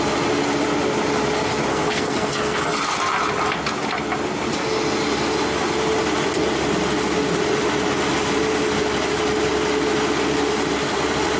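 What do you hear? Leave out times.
Heavy vehicle engine running steadily.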